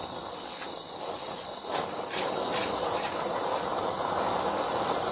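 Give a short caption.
Gas welding torch (Donmet 132A micro) burning with a steady hiss of the flame, with a few brief knocks.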